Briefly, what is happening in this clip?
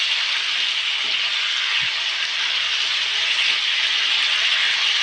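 Mixed vegetables (cauliflower, carrot, potato, tomato) sizzling steadily in hot oil in an iron kadai, turned now and then with a silicone spatula.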